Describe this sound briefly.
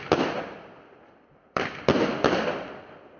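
A 16-shot firework cake of 0.8-inch tubes firing shot after shot.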